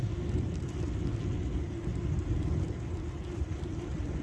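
Wind buffeting the microphone over the steady rumble of mountain bike tyres rolling over brick paving, with faint rattling ticks from the bike.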